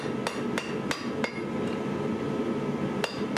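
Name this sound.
hammer and forge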